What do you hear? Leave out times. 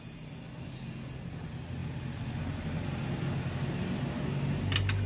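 A motor vehicle's engine passes by.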